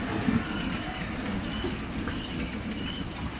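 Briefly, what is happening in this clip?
Group of pigs eating at a feed trough.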